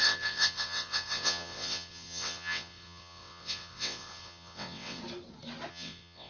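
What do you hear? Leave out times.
Metal cleaver striking and splitting thin bamboo stems on a concrete floor.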